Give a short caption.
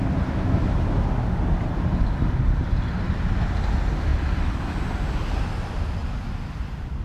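Highway traffic going by: a Mack Anthem semi-tractor pulling Super B fuel tankers passes, its diesel engine and tyres loud over passing cars.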